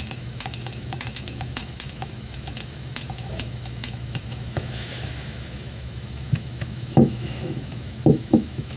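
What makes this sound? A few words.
glass mug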